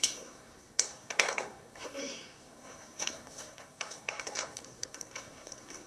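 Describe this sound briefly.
Highlighters and markers being picked up, set down and tapped on a hard tabletop, irregular light clicks, with the scratch of a highlighter moving over paper.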